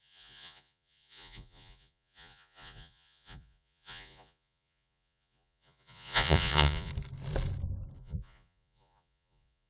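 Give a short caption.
Dirt falling onto a wooden coffin lid: scattered small patters and trickles of soil.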